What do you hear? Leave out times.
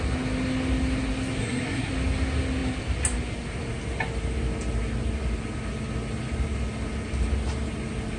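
Steady low mechanical hum of running machinery, with a few faint, brief metallic clicks as the steering knuckle and its hardware are handled.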